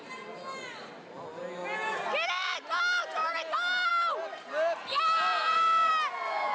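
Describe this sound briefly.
Spectators cheering in a gym.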